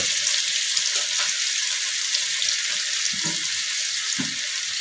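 Chicken feet and boiled eggs sizzling steadily in a frying pan on a gas stove, sweet soy sauce just poured over them, with a few soft low bumps.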